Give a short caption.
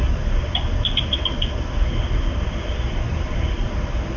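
Short clicks of a smartphone's on-screen keyboard being tapped.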